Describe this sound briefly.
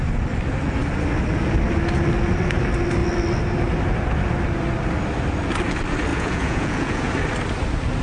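A bicycle rolling along a paved path: a steady rush of wind on the microphone and tyre noise, with a faint whine that rises and falls early on.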